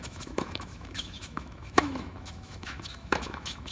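Tennis rally on a hard court: a few sharp pops of the ball off racquets and the court, the loudest about two seconds in, with fainter footsteps and shoe scuffs from the players moving between shots.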